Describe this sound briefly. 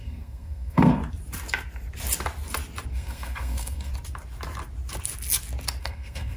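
Hands handling a nylon gun belt and plastic magazine-carrier clips: scattered light clicks and rustling.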